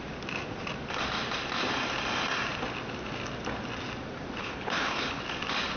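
A rotary sole-cutting machine's blade slicing through a leather sole blank as it is fed along a traced outline. The cutting comes as irregular scraping and crackling from about a second in, with a sharp click just before five seconds in.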